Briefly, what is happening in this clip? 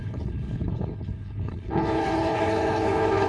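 Nathan K5LA five-chime air horn on an Amtrak GE P42DC locomotive, blown in a slight hornshow: about six long blasts of varying length with short breaks.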